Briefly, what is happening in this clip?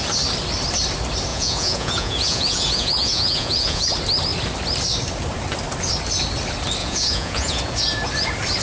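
Small birds chirping over and over in quick, high calls, over the steady sound of falling rain.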